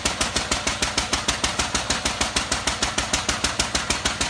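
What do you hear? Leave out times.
Single-cylinder Lister Junior A stationary engine running at a steady speed, with an even, regular firing beat that stays unchanged throughout. The engine is water-cooled from its tank and running smoothly.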